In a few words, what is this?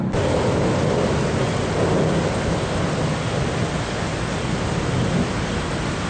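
rain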